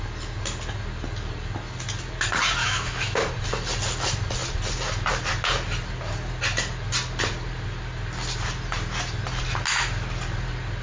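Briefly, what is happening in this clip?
Scissors snipping thin embossed metal foil, and the foil crinkling as it is handled and pressed around a small wooden box, in scattered short snips and rustles over a steady low hum.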